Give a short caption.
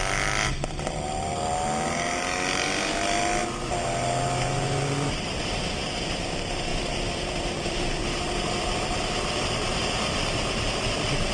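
Motorcycle engine pulling away from a stop.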